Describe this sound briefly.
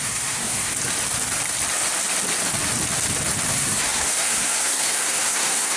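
Heavy monsoon rain pouring.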